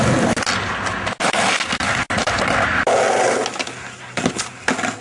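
Skateboard wheels rolling over concrete, loud at first and then quieter, with several sharp clacks of the board hitting the ground.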